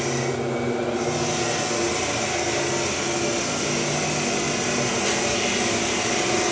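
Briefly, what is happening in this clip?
Galaxy walk-behind drum floor sander running and sanding bare pine floorboards: a steady motor hum under the hiss of the abrasive on the wood.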